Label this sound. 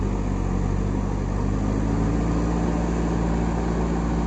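backhoe loader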